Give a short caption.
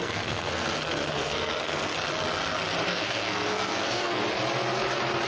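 Monster truck's supercharged V8 running hard under load, loud and steady and rising slightly in intensity as it drives.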